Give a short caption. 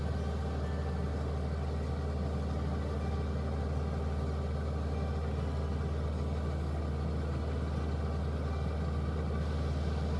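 Diesel engine of a Kubota combine harvester running steadily while it unloads paddy grain through its unloading auger, a low even drone with no change in speed.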